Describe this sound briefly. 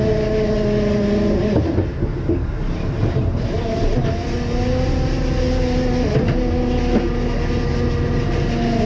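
Fishing boat's engine running at a steady drone, its pitch rising and falling slightly.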